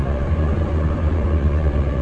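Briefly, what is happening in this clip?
Steady outdoor city background noise dominated by a low rumble, with faint voices of onlookers.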